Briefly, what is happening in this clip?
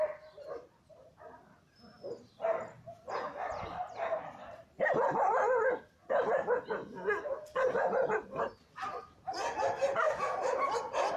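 Dogs barking and yipping in quick runs of short calls.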